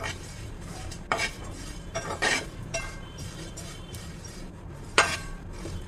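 Steel spoon scraping and clinking against a non-stick pan while stirring muskmelon seeds as they dry-roast, with a few sharper knocks of spoon on pan, the loudest about five seconds in.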